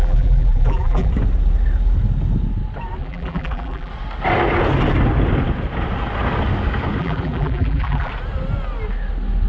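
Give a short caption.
Plow truck's engine running under load.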